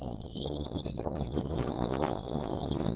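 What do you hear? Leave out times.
Wind buffeting the phone's microphone, a dense, fluctuating low rumble.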